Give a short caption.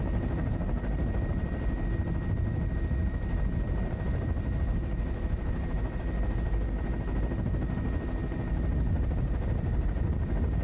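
Helicopter heard from inside its cabin: a loud, steady rumble of engine and rotor with a steady high whine over it.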